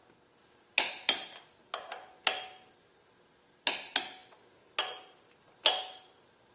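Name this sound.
torque wrench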